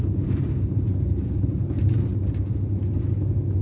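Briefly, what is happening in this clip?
Scania K410 coach's rear-mounted Scania DC13 inline-six diesel, heard from the upper deck while the coach drives. It hums steadily.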